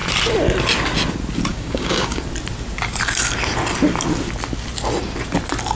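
A person chewing French fries close to the microphone, with many small mouth clicks and crackles, then biting into a cheeseburger near the end.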